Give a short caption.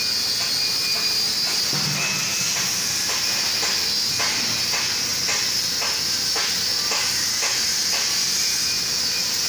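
Electric arc welding on a thick steel beam.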